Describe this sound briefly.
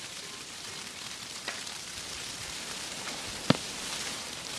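Wet snow falling: a steady soft hiss, with now and then a single sharp tick.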